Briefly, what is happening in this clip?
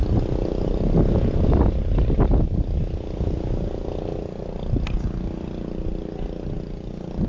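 Wind rumbling on the microphone, with a steady low hum underneath.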